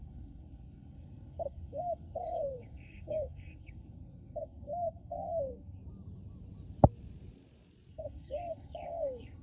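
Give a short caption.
Spotted dove cooing: about seven phrases of three or four low notes, each phrase ending in a longer falling coo.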